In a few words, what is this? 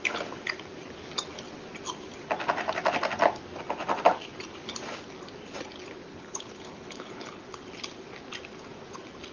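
gum chewing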